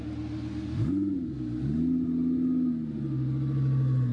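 Lamborghini Gallardo's V10 engine driving slowly past: a sharp throttle blip about a second in, then a second rev that rises, holds, and eases back to a steady lower drone near the end.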